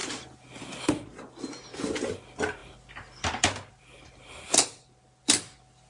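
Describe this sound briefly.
Hands squishing, poking and pressing a milk-tea-coloured foam slime with black bead 'pearls' mixed in, making many irregular sharp, wet clicks and pops.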